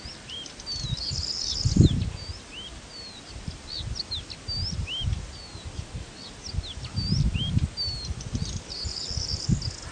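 Small birds chirping, many short whistled notes that glide up or down, over gusts of wind rumbling on the microphone. Near the end a few lower calls join in.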